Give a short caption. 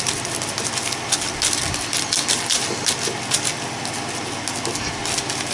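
A cosmetic sponge dabbed with paint through a stencil onto a paper journal page.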